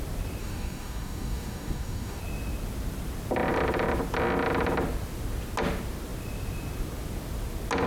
Mladinska, Maribor, Slovenia - late night creaky lullaby for cricket/5
cricket outside, exercising creaking with wooden doors inside
11 August 2012, 23:54